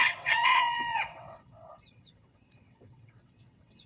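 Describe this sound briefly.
Bantam chickens clucking and chirping as they feed.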